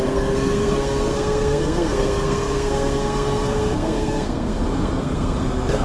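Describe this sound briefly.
Honda Nova Dash 125 single-cylinder two-stroke engine through a DBS expansion-chamber exhaust, under way on the road.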